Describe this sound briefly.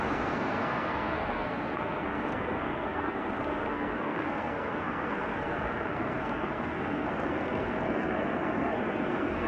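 Jet airliner's engines at takeoff power during the takeoff roll and climb-out.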